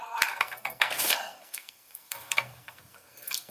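A pet bird chattering in short, irregular bursts, with a few faint clicks and handling sounds.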